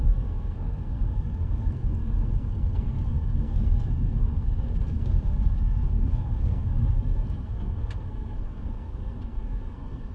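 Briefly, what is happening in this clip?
Vehicle driving on a dirt road, heard from inside the cabin: a steady low rumble of engine and tyres on the dirt.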